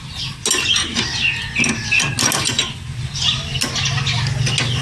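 Combination wrenches clicking and clinking on the blade-drive nut of a Yanmar AW70V reaper as it is tightened, in scattered sharp metal ticks. A low steady hum comes up in the background in the second half.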